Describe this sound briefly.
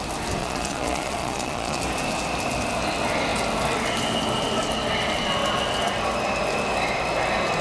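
Washington Metro Breda 3000-series subway train approaching and pulling into the station, its running noise growing louder as it nears.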